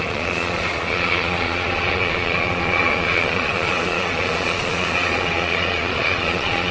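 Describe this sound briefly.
Steady machinery drone from the container ship APL Vancouver passing close by: a low, even hum under a higher steady hiss, with no break or change.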